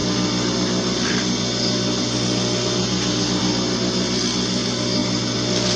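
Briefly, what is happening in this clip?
Steady electric hum made of several even, unchanging tones, with no stitching rhythm.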